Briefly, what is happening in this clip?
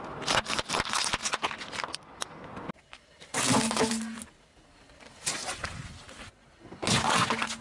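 Car tyre rolling over and crushing objects such as an orange and plastic toy-egg capsules, heard as several short separate bursts of cracking and crunching.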